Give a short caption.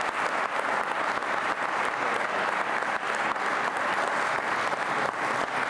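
Audience applauding.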